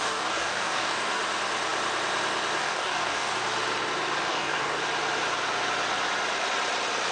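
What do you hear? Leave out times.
Oliver 1850 tractor engine running steadily, loud and close, while the Schwartz front loader's bucket is worked hydraulically.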